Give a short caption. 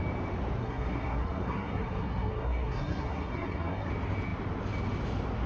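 Diesel bus and coach engines running as the vehicles manoeuvre.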